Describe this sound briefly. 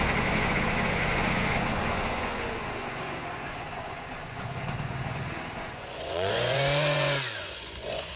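Echo two-stroke chainsaw cutting under load in two long stretches.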